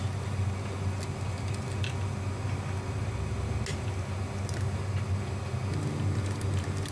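Small plastic clicks and taps as fuel injector clips and connectors are worked loose by hand on a Ducati Panigale 1199S, over a steady low hum. One sharp click comes about three and a half seconds in and a few more near the end.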